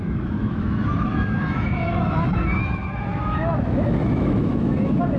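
Steady low rumble of a steel flying-coaster train running on its track, with people's voices and gliding high-pitched calls over it.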